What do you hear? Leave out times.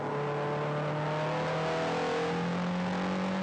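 Ferrari engine heard from inside the cabin while lapping the track.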